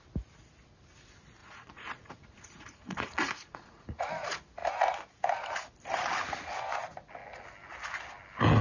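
Rustling and scraping of the nylon cover of a SmartyKat motorized cat toy as its wand moves under and against the fabric, in short repeated bursts. A louder thump comes shortly before the end.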